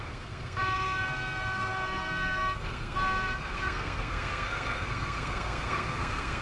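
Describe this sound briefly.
Steady engine and traffic noise from riding a motor scooter in dense city traffic.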